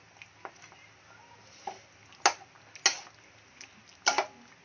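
Metal ladle clinking against a metal cooking pan (kawali) while basting and stirring braising pork hocks in their sauce: about five short, sharp clinks, two of them in quick succession near the end.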